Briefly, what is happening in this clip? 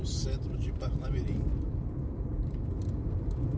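Car driving in slow town traffic, heard from inside the cabin: a steady low rumble of engine and tyres on the road.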